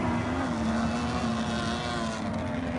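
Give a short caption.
Several racing tunnel-hull boats' 50 hp outboard engines, mostly Yamahas, running flat out as the boats pass. The sound is a steady, high engine note with a slight waver.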